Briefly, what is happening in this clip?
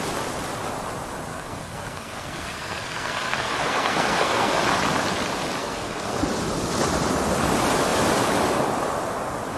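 Surf.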